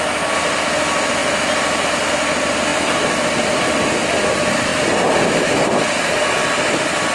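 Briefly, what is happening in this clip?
Heavy truck engine running steadily.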